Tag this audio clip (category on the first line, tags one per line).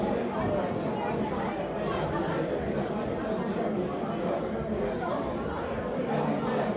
Soundscapes > Indoors
background
people
bar
pub
restaurant
atmos
crowd
ambience
club
chatter
burble